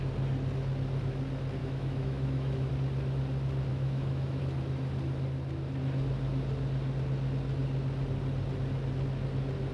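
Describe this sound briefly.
Portable air compressor's engine idling steadily at about 1300 rpm, running unloaded with no air demand, a steady low hum.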